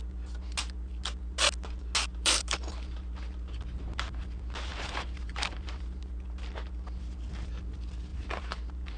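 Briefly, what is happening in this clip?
Thin cedar and mahogany laminating strips being handled and set down on a workbench.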